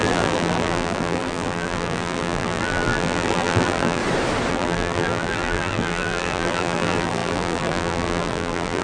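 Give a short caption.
Ocean surf washing steadily.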